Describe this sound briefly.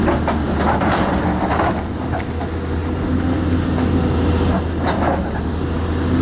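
Caterpillar 320C L excavator's diesel engine running steadily under load with a constant hydraulic whine.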